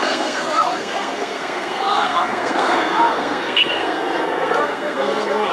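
A small helicopter flying overhead, its rotor and engine running as a steady sound, with people's voices talking over it throughout.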